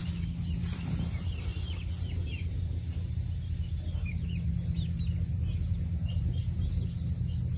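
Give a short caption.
Young chickens giving many short, soft peeps and clucks over a steady low hum.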